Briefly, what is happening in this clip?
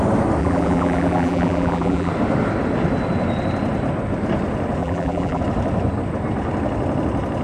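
GE P42DC diesel locomotive's 16-cylinder engine running under power as it leads a passenger train toward the platform, with the steady rumble of the train on the rails.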